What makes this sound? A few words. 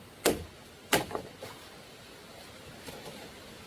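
chopping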